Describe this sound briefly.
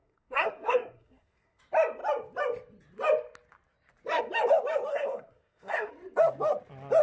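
Jindo dogs barking over and over in quick runs of several barks, with short gaps between the runs.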